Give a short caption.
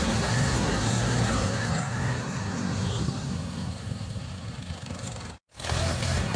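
Mahindra 575 tractor diesel engines running steadily while pulling.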